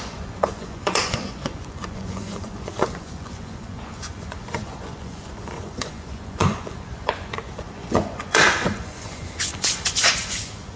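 Plastic latches and lid of a Chevrolet Epica's air filter housing being pressed and snapped shut by hand: a few scattered sharp clicks and knocks, the loudest about eight and a half seconds in and a short cluster after it.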